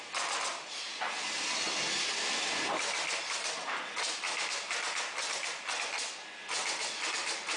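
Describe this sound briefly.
Pneumatic nailer firing nails into wooden pallet boards, sharp cracks in irregular quick runs with hissing air, mixed with the knock and clatter of boards being handled.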